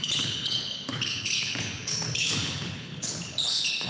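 Basketball sneakers squeaking on a hardwood court, many short high squeaks overlapping one another, mixed with a basketball bouncing on the floor.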